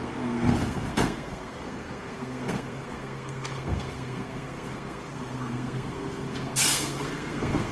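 Diesel engine of a Labrie Expert Helping Hand side-loader garbage truck on a Freightliner chassis running steadily at low speed, with several clanks and a short, loud hiss of air about six and a half seconds in.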